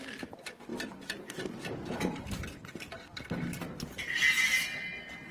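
Metal parts of a walking-tractor rice/wheat reaper clinking and tapping as they are handled during assembly, with a louder brief screech about four seconds in.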